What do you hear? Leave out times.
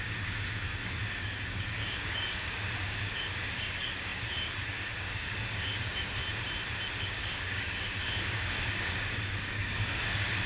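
Honda Dazzler motorcycle riding at speed, heard from a GoPro on the bike.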